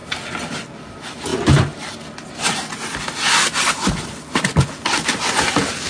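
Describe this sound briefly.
Cardboard box and foam packing inserts being handled while a boxed CPU cooler is lifted out: rubbing and scraping with several dull knocks.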